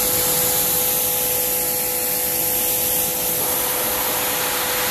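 Sun Joe SPX4600 electric pressure washer spraying a wide fan of water through its 40-degree nozzle onto asphalt: a loud, steady hiss with a steady hum under it.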